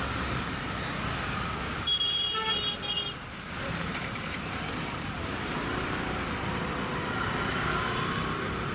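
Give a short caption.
Street traffic noise on a flooded road: a steady wash of vehicle and water noise.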